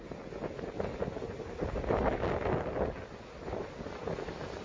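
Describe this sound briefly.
Sea waves breaking and washing over rocks, with strong wind buffeting the microphone.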